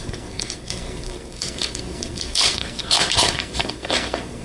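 Trading cards and a foil booster-pack wrapper being handled: a few short crinkling, rustling sounds, the loudest about two and a half seconds in.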